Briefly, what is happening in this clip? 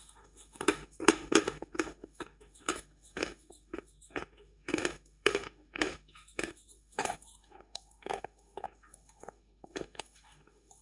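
Hard chalk ('Badger' chalk) bitten off and crunched between the teeth close to the microphone.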